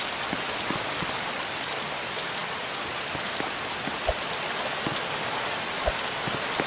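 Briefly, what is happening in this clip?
Steady rain falling, an even hiss with scattered sharper drop ticks.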